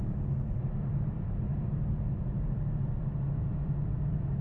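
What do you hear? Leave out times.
Porsche 993 Cup's air-cooled flat-six at racing speed, revving up and dropping back again and again as it works through the gears.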